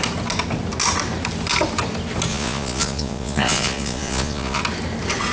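Hands working a cord around a screw in a bone moose skull: a few faint scattered clicks and rubs, the sharpest a little over half a second in, over a low steady hum.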